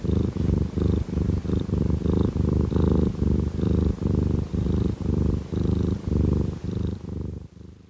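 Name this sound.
cat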